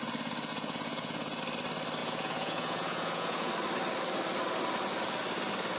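Single-cylinder diesel engine of a two-wheel power tiller chugging steadily under load as it drags its cage wheels through a muddy paddy field. It gets louder about halfway through.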